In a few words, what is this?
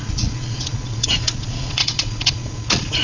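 dry debris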